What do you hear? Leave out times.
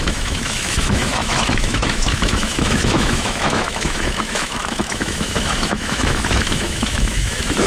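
Mountain bike being ridden down a rough trail: tyres running over dirt and stones and the bike rattling, with a dense stream of clicks and knocks over a steady rough noise and low rumble.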